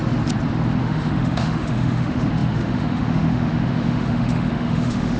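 Steady low rumble of road vehicles, with a few faint clicks over it.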